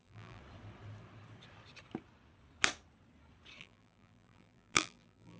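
Handling of a handmade bamboo-and-wood toy pistol: rustling for a second or so, a small click, then two sharp clicks about two seconds apart.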